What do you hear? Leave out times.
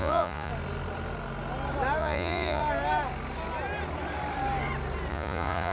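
Diesel tractor engines running steadily, chained back to back for a tug-of-war pull.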